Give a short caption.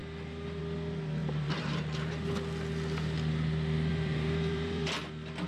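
Volvo compact excavator's diesel engine running steadily while the arm and bucket work a pile of soil.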